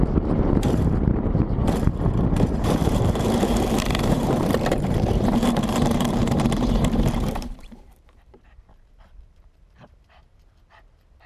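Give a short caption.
An RC plane's landing-gear wheels rumbling and rattling fast over cracked concrete during the rollout after landing, picked up by a camera mounted on the airframe, with wind noise and several sharp knocks from the cracks.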